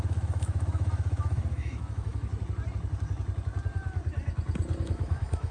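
Motorcycle engine running at low speed while ridden along a rough dirt track, its exhaust a steady, rapid low pulsing.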